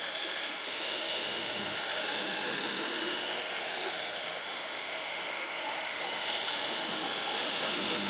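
A small motor whirring steadily with a hiss, its low hum swelling and fading a few times.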